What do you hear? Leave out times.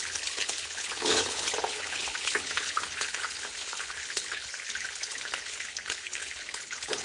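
Turkey wing pieces frying in hot oil in a nonstick pot.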